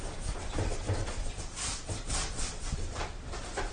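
A paintbrush scrubbing oil paint onto a canvas in quick, repeated rubbing strokes, about two a second.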